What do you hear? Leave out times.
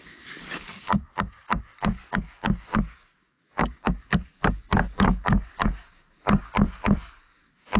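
Hammer driving nails into birch slab boards.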